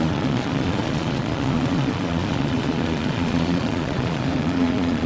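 Car driving, a steady rush of road and engine noise with a low droning hum under it.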